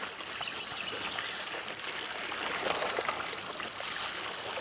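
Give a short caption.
Sea water washing and splashing against the shore in a steady hiss.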